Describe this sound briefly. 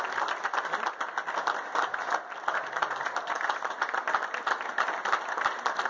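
Audience applauding, the dense clapping of many hands, greeting the conductor as he walks out before the orchestra plays.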